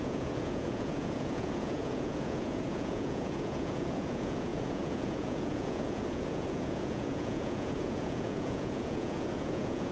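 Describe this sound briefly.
Steady drone of a Lockheed C-130 Hercules's four turboprop engines and airflow, heard from aboard the aircraft in flight. It stays even throughout.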